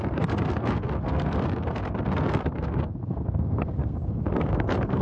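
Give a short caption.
Strong wind buffeting the microphone, loud and uneven, coming in gusts with short lulls between them.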